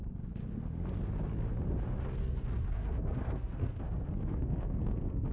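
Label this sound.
wind noise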